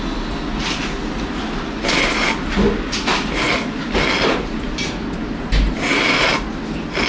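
Noodles slurped in a series of short noisy pulls, about half a second each, beginning about one and a half seconds in and repeating several times.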